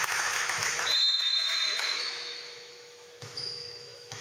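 Basketball gym sounds: a swell of crowd noise lasting about two and a half seconds with a long high-pitched squeak over it, then a couple of sharp knocks near the end, such as a bouncing ball.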